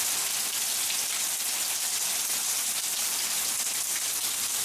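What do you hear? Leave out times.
Heavy rain falling steadily onto wet, puddled pavement: a dense, even hiss with scattered sharp ticks of close drops.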